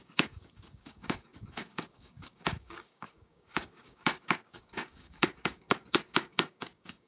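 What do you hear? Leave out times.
Kitchen knife slicing a green onion on a cutting board.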